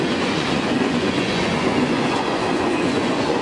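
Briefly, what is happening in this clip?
Covered grain hopper cars of a freight train rolling past close by: a steady, loud rumble and clatter of steel wheels on the rails.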